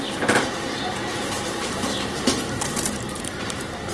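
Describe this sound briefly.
Budapest short-faced tumbler pigeons cooing and moving about in a cage, with short scuffles.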